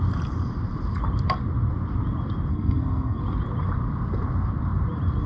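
Steady low rumble of wind and water noise around a kayak on the microphone, with a couple of light clicks about a second in and faint high chirps.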